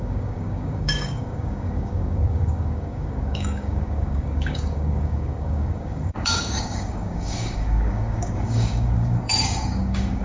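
Metal spoon clinking against porcelain soup bowls, with small drips of soup, as the oil is spooned off the surface of the soup. There are several separate sharp clinks, and a dull low rumble near the end.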